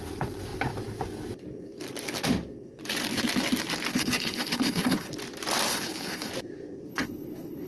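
A few light clicks, then a sharp click about two seconds in. Scissors then cut through a plastic bread bag, making a rapid run of snipping clicks and plastic crinkling for about three seconds.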